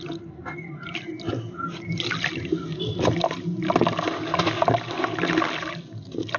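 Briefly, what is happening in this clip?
A soaked cement-sand block being crumbled and squeezed by hand over a tub of water, gritty crumbs pouring and splashing into the water. It comes in repeated spells with short pauses between them.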